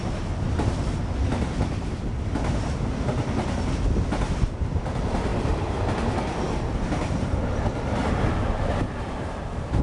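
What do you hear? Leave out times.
Freight train carrying lorry semi-trailers on its wagons passing close by at speed: a steady loud rumble and rattle of the wagons, with the rhythmic clatter of wheels clicking over the rail joints.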